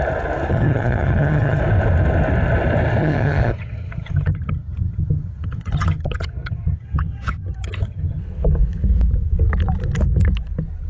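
Muffled underwater noise, a dense rush with a steady hum, for about four seconds. It then cuts off abruptly, leaving water slapping and splashing against the camera housing at the surface over a low rumble.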